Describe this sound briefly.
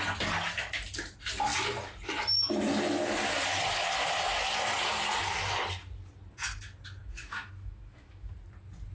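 Water poured from a jug and splashed by hand while washing the face over a basin.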